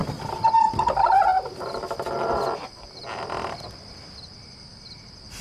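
Crickets chirping steadily through the night air, with an old wooden double door creaking as it is swung open about half a second in.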